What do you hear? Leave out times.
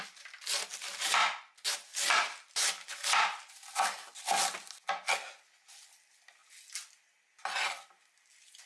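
Kitchen prep sounds.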